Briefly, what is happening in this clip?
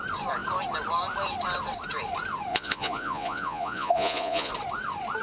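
Police patrol car siren in fast yelp mode.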